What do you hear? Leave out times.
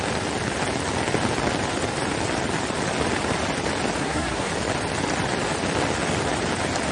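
Heavy rain falling steadily on grass and a wet brick path: a dense, even hiss of rain with no breaks.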